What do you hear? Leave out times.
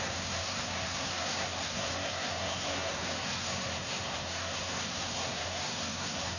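LeisuWash EG touchless car wash spraying high-pressure water jets onto a van, a loud hiss of spray over a steady low machine hum.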